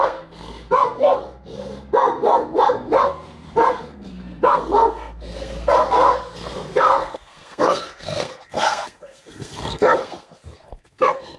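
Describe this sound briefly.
Caucasian Shepherd Dog barking over and over, in quick runs of several barks with short pauses between them.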